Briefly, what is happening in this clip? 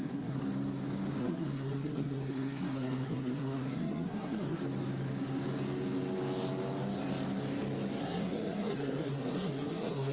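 Offshore racing powerboat engines running with a loud, steady drone.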